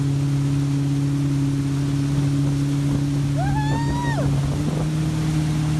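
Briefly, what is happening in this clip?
Motorboat engine running steadily at towing speed, with wake water churning behind the boat.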